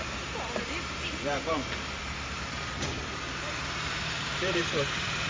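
Car engine idling steadily with the air conditioning switched on.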